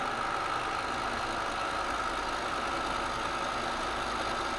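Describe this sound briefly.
Kearney & Trecker milling machine running with its carbide-insert face mill cutting across a cast iron casting: a steady machine hum with several steady tones.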